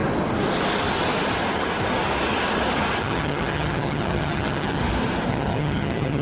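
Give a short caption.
Wind rushing over the microphone on the open top deck of a moving double-decker tour bus.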